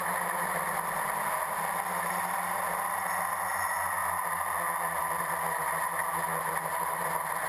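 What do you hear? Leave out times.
Blade 350 QX quadcopter's four electric motors and propellers running in flight, heard from a camera mounted on the craft: a loud, steady drone-and-whine whose pitch wavers slightly now and then as the motors change speed.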